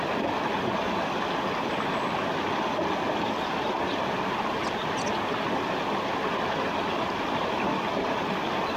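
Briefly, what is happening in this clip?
Forest stream flowing steadily, a constant even rush of water.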